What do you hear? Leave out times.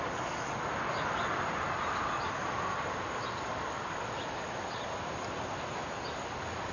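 Freight cars rolling over the rails.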